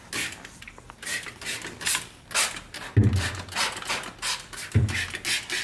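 Trigger spray bottle squirting a warm water and vinegar solution onto a refrigerator's plastic inner wall, in short hissing squirts about one or two a second. Two dull knocks come about three and five seconds in.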